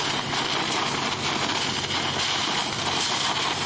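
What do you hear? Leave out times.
High-pressure water jet from a hand-held lance blasting concrete off steel reinforcing bars: a loud, unbroken hiss and spatter of water over a constant engine-driven pump drone.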